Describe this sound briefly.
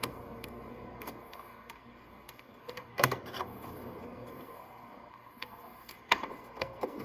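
Scattered clicks and taps of hands and a small screwdriver working at a screw under a plastic motorcycle side fairing, over a steady low hum that drops out a few times.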